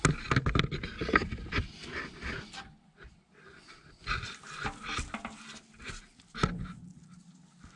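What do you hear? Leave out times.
Irregular metallic clicks, knocks and scrapes as the rocker arms of an AMC 327 V8's open valvetrain are pressed down by hand, with the engine not running, to check for a collapsed hydraulic lifter. Breathing close to the microphone throughout.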